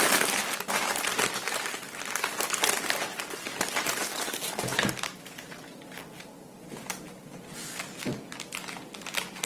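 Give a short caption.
Newspaper wrapping being torn open and crumpled by hand: an irregular, continuous run of crinkling and paper rustle, with sharper rips now and then.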